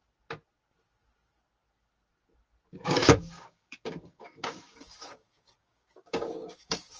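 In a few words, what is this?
paper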